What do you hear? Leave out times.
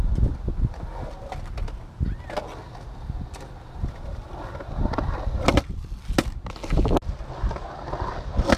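Skateboard wheels rolling through a concrete pool-style bowl with a low rumble, broken by several sharp clacks of the board and trucks hitting the coping and landing.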